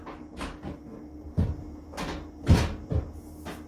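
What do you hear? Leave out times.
Sheet-metal breaker panel covers being handled and fitted onto their boxes: irregular clanks, knocks and scrapes of thin metal against metal.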